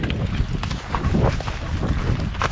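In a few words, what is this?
horse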